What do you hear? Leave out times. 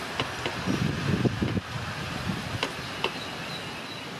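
Light scattered clicks of steel tongs against a metal can as a hot tool-steel bar is moved around in quench oil, over steady faint outdoor background noise.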